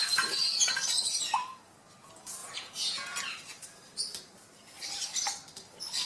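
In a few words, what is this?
parrot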